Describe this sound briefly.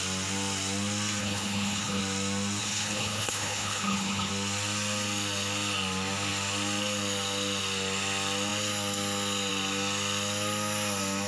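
Backpack brush cutter's small petrol engine running steadily at working speed as the cutting head sweeps through grass, its pitch wavering slightly with the load.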